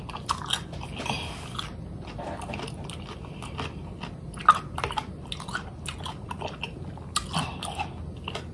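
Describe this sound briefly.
A mouthful of crunchy hard-shell taco being chewed: a run of irregular crisp crunches and crackles as the fried corn shell breaks up.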